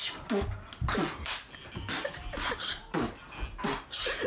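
A person's quick, breathy huffs and short vocal noises in an irregular string, with a few sharp slap-like hits among them.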